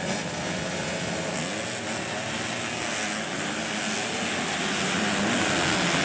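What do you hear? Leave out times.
A field of dirt-bike engines running and revving together at a grasstrack start line, many pitches overlapping and rising and falling. The sound swells a little louder.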